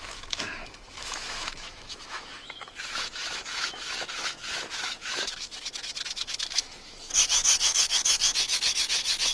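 Sandstone rubbed back and forth along a wooden bow stave to smooth it. Slower, uneven strokes come first; near the end they turn into louder, quick, even strokes of about eight a second.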